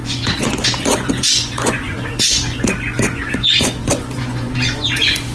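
Light taps and clicks from small soap-making tools and a jar of mica being handled on a table, with several short hisses about a second apart.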